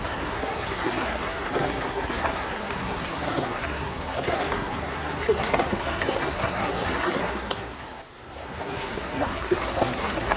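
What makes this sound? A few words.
water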